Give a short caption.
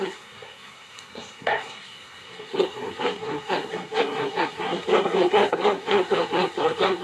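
Hand saw cutting a thin wooden board with rapid back-and-forth strokes. A few short strokes and a knock come first.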